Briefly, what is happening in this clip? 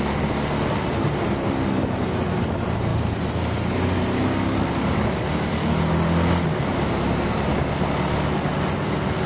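Bajaj Pulsar 220 motorcycle's single-cylinder engine running under way.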